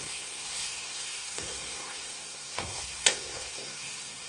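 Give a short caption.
Chicken pieces sizzling in oil in a coated frying pan while a steel spoon stirs and scrapes through them, with a few sharp knocks of the spoon against the pan.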